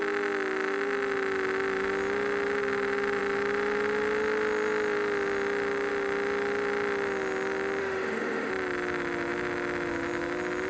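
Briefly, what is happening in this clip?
ZMR 250 racing quadcopter's brushless motors and propellers whining, heard close up from the craft itself. The pitch wavers and dips several times as the throttle changes.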